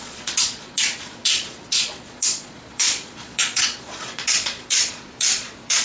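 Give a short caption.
Bamboo cane being split lengthwise into narrow rod strips with a knife: a series of sharp cracks and clicks.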